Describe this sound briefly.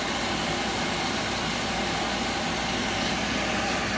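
Steady mechanical hum with a few faint held tones.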